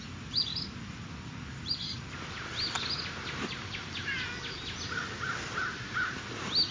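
Songbirds chirping: short high notes in quick clusters, repeating every second or so, with a brief run of four lower, evenly spaced notes partway through.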